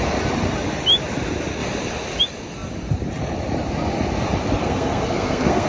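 Sea surf breaking and washing up a sandy beach: a steady rush that eases off around the middle and builds again toward the end. Two short, high, rising chirps stand out about a second and a second and a half apart near the start.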